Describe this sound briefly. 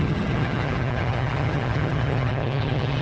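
Motorcycle engine running while riding, with wind noise on the microphone.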